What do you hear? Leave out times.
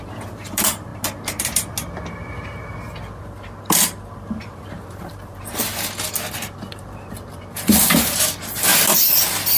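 Savannah monitor feeding on a rat in a gravel-floored glass tank: a few isolated clicks.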